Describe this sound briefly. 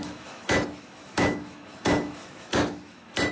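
Blacksmith's hand hammer striking orange-hot iron bar stock on an anvil.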